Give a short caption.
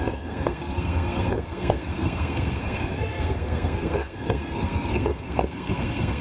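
Finnish Intercity passenger coaches rolling past as the train pulls out of the station, a steady loud rumble with wheels clacking irregularly over rail joints and points.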